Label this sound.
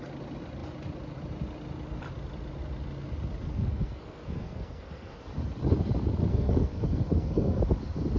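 wind noise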